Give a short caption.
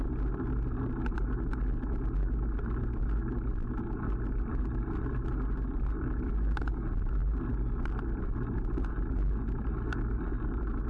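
Steady, loud rumble of wind and tyre noise from a bicycle in motion, with a few faint clicks scattered through it.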